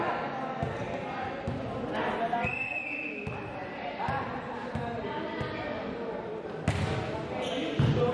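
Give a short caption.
Volleyball being hit and bouncing on a hard indoor court, a run of sharp smacks and thuds.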